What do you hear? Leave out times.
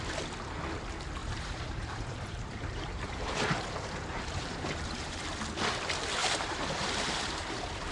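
Wind rumbling on the microphone over sea waves washing against a tetrapod breakwater, a steady rush with a few louder surges.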